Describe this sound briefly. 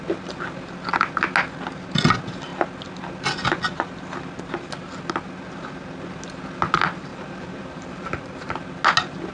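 Close-up crunching and chewing as pieces of a baked clay pot (a gulak, a clay piggy bank) coated in red clay paste are bitten and chewed.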